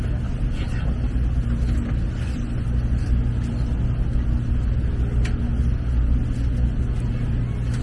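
Shinkansen train running, heard inside the passenger cabin: a steady low rumble as it rolls out of the station at low speed, with a faint hum that comes and goes.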